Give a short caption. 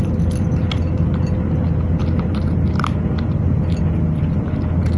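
A cat crunching and chewing dry kibble from a bowl, with scattered crisp crunches.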